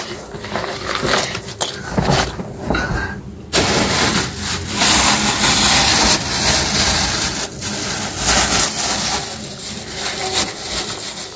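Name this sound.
dry brush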